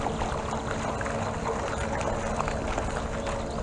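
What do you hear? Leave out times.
Steady waterside background: water moving against the wharf and wind noise, with a faint steady hum underneath and a few small ticks.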